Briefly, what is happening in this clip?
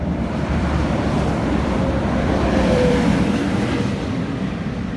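Highway traffic passing close by: a coach, articulated lorries and cars go by one after another, each swelling and fading.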